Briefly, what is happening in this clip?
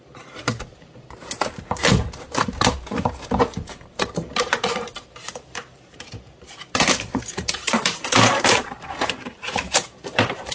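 Flexible aluminium foil duct crinkling and rustling as it is pushed and twisted onto the plastic outlet of a range hood fan, with scattered clicks and knocks of handling.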